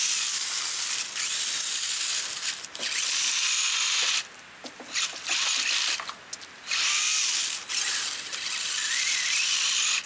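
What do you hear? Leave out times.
Radio-controlled pickup truck with a snow plow blade.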